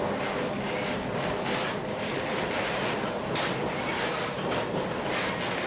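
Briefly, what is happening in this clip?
A 1906 John Stephenson-built streetcar running along its track, heard from inside the car: a steady rumble of wheels on rail with irregular clicks and rattles, and a faint steady hum beneath.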